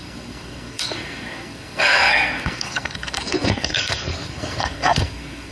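A short sharp breath through the nose, then a run of clicks and knocks from the handheld camera being handled and turned around.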